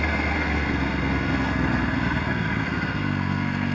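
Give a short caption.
Sport motorcycle engine at low speed.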